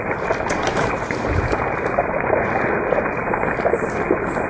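Soaked soya chunks deep-frying in hot oil in a kadai: steady sizzling with scattered small crackles and pops.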